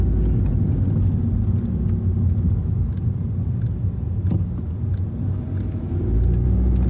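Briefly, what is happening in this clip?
Car cabin noise while driving.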